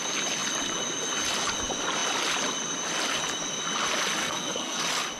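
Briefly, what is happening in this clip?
River rapids rushing steadily.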